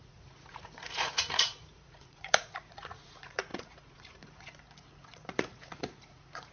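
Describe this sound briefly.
English bulldog chewing and crunching its food, in irregular bites with a few louder crunches.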